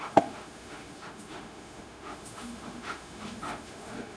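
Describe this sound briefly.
A dog whimpering in short, scattered cries.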